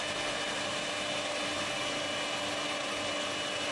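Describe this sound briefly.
Handheld electric mixer running steadily with an even motor whine, its beater whipping matcha powder, sugar and hot water into dalgona foam in a glass.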